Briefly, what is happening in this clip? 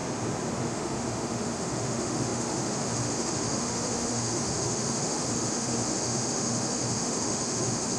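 Oscillating lawn sprinkler spraying water, a steady hiss over a low steady hum.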